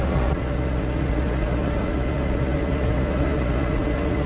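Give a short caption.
Truck-mounted crane's diesel engine running steadily under hydraulic load while hoisting an overturned tractor-truck: a low hum with a steady whine over it.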